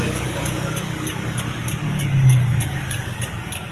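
Daihatsu Xenia's 1.3-litre four-cylinder engine running, heard from inside the cabin as a steady low hum that swells briefly about two and a half seconds in. A light, regular ticking, about three ticks a second, runs over it.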